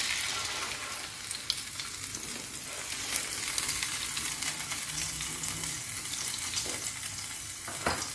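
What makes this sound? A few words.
frying food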